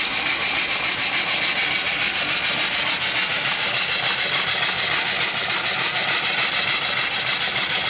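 Vertical single-cylinder steam engine (3-inch bore, 4-inch stroke) running on about 60 psi of boiler steam, its exhaust blowing off in a loud, steady hiss that pulses in a rapid, even beat of puffs.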